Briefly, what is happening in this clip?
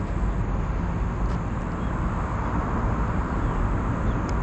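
Steady low rumble of wind and distant traffic.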